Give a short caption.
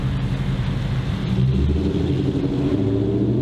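Chrysler 300 SRT8's 6.1-litre Hemi V8 through a Solo Performance street race cat-back exhaust, idling steadily with a deep, even exhaust note.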